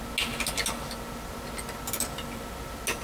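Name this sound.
mouse clicks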